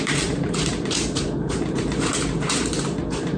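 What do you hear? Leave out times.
Dried pinto beans clicking and rattling as they are handled into a parchment-lined pie shell, with the plastic bean bag crinkling; many small irregular clicks.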